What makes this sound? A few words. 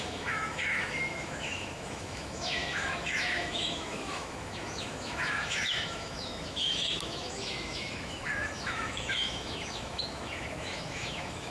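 mockingbird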